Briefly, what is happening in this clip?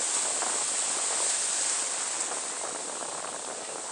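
Ocean surf in the shallows.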